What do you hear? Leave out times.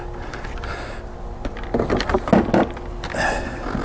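A few sharp knocks and clicks of something being handled.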